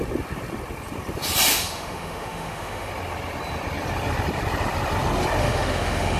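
Garbage truck's diesel engine running, with one short, sharp hiss of the air brakes about one and a half seconds in. The low engine rumble grows louder over the last few seconds, then cuts off suddenly.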